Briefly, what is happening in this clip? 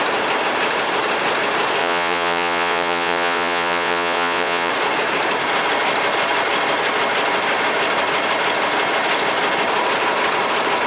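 Several power looms weaving at once, a steady fast mechanical clatter of shedding harnesses and beating reeds.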